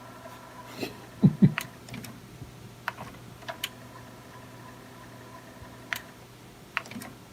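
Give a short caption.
Irregular mechanical clicks and clunks from cassette decks and a cassette head demagnetiser being handled: transport keys pressed and the cassette moved. They come in a dense run early on.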